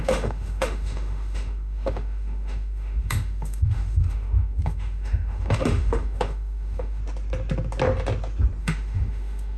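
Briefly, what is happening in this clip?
Irregular clicks, taps and knocks of kitchen utensils against dishes while mashed potato is put onto a shepherd's pie, with the odd duller thunk among them.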